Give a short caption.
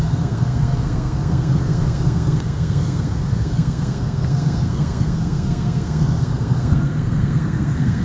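Jet aircraft engines running on the flight line: a steady low rumble.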